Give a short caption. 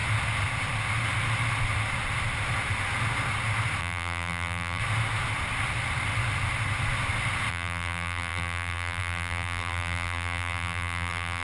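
Steady rush of wind over the microphone mixed with mountain-bike tyres rolling fast on asphalt during a downhill run.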